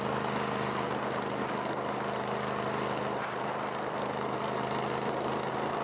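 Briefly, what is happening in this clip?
Christy 7186 FC hovercraft running, its engines and ducted air propeller going as it comes up out of the water and across sand. The pitch sweeps early on as it passes, holds steady.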